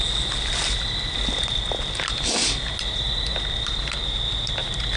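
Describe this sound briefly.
Steady high-pitched trilling of night insects, crickets, with scattered small clicks and rustles of handling.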